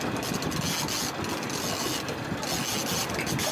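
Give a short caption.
Fishing reel being cranked by an angler fighting a hard-pulling king salmon: a steady mechanical noise with no clear beat.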